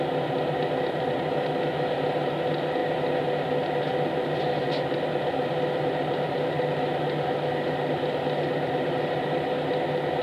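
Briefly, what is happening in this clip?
Steady engine and cabin noise inside a highway coach moving slowly through city traffic, with a steady hum and a few faint clicks.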